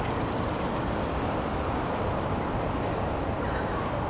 Berlin: Vermessungspunkt Friedelstraße / Maybachufer - Klangvermessung Kreuzkölln ::: 27.06.2010 ::: 01:33